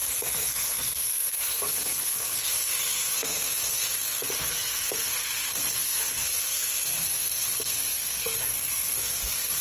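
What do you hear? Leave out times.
Onions, grated carrots and chopped green capsicum frying in oil in a kadhai.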